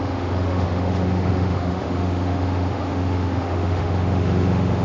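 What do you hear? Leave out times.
Walk-behind petrol rotary lawn mower running steadily while cutting grass, its engine hum holding an even pitch. The level rises and falls a little as the mower moves about the lawn.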